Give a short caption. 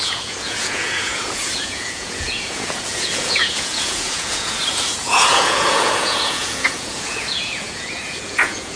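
Close breathing and kissing sounds over a quiet background with scattered short bird chirps.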